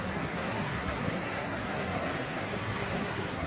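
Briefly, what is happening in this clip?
Fast mountain creek rushing over rocks and a small cascade of whitewater: a steady, loud rush of water with a strong current.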